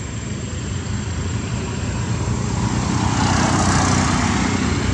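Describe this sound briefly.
Motor vehicles passing on a road one after another: about five swells of engine and tyre noise that build and fade away.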